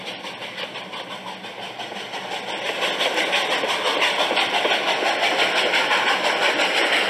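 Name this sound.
train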